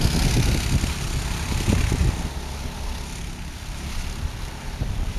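Go-kart engines buzzing as several karts race around the track, growing somewhat quieter after a couple of seconds as they move away.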